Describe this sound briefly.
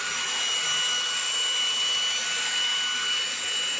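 Vax ONEPWR Blade 4 cordless stick vacuum motor running with a steady high whine.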